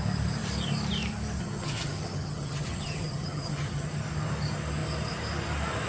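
A steady low engine-like drone, with a few short high chirps over it in the first half.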